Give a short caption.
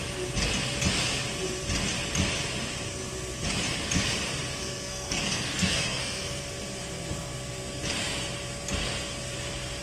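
Standing Garratt steam locomotive 6029 working at rest.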